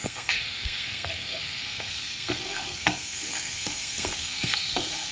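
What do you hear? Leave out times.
Minced garlic, sliced chili peppers and soy sauce sizzling steadily in melted butter in a nonstick frying pan as sugar is stirred in.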